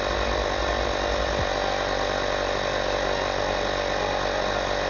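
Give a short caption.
Woscher 802D portable tyre inflator running steadily, its small electric air compressor humming evenly as it pumps a car tyre up, with the pressure climbing from about 28 toward 32 PSI late in the inflation.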